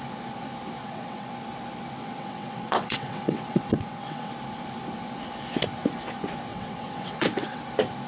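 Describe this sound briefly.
Irregular sharp knocks and clacks of a mini hockey stick and ball during indoor knee hockey play.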